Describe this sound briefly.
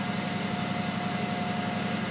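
3-cylinder Caterpillar diesel engine running steadily at low speed, about 1100 RPM, driving a 28-volt alternator that charges a battery bank. It makes a constant drone with a thin, steady whine over it.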